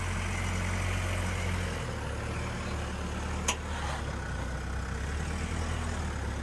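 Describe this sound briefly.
Jeep truck engine running at low revs as the truck crawls up steep rock, its note rising and easing with the throttle.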